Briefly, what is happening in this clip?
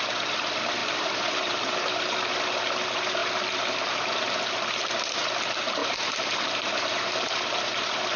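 Steady rush of running water from a backyard koi pond's water feature, with a faint low hum underneath.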